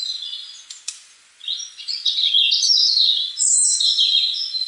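Small songbirds chirping and twittering faintly, a quick jumble of short high calls that gets busier from about two seconds in, with two faint clicks about a second in.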